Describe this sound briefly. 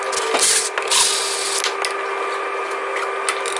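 Scattered clicks, taps and knocks of hand tools and metal engine parts being handled and fitted back together, with a few louder knocks, over a steady background hum.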